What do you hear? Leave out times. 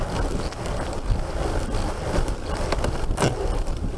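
Rolling and wind noise from a bike-mounted camera on a moving bicycle towing a child trailer over a paved path: a steady rumble with wind buffeting the microphone.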